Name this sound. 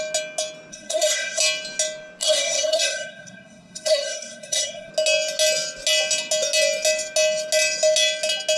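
cowbell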